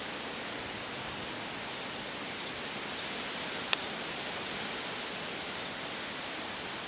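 High wind blowing steadily, an even rushing noise with no let-up, broken once by a single sharp click about halfway through.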